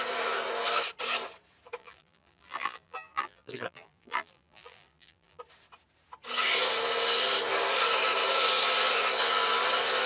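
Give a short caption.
Scroll saw running, its blade cutting through a fabric-covered wooden panel with a steady rasping buzz.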